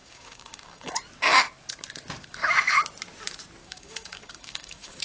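A woven floor mat being brought out and spread on a cement floor: scattered light taps and rustles, with a brief louder swish about one and a half seconds in. A short voice-like sound comes about two and a half seconds in.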